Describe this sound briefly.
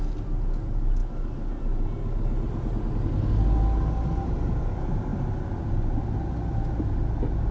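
Road noise inside a moving car, picked up by a dashcam.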